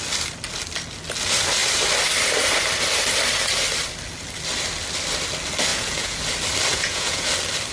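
Clear plastic food bag crinkling and rustling as it is handled, in uneven bursts, loudest about one and a half to three and a half seconds in.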